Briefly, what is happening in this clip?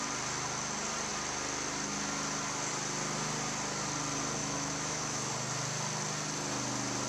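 Propane-powered Phoenix Titan floor burnisher running steadily under load, its small engine's hum mixed with a constant high whine from the spinning pad.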